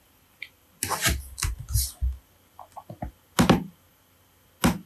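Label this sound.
computer mouse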